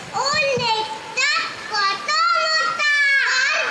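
Young child speaking lines aloud in a loud, high-pitched voice, in short phrases.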